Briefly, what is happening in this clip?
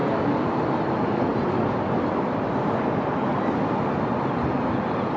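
Steady city background noise, a mix of distant traffic and machinery.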